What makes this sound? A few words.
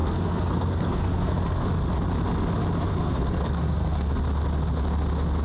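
aircraft engine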